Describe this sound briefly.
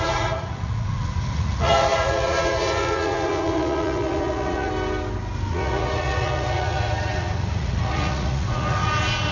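A CSX freight locomotive's air horn sounds its chord in a series of long blasts with short breaks, the warning for the grade crossing. Beneath it the low rumble of the approaching train grows louder.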